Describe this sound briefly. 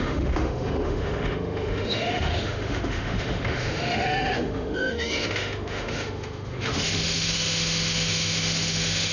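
Sheep bleating a few times in a shearing shed over the steady hum of the shearing machinery.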